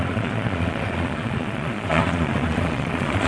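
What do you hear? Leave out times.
Wind buffeting the microphone over a steady low rumble from the idling engines of the passenger ship KL Laksamana Malahayati at its berth, with irregular gusts.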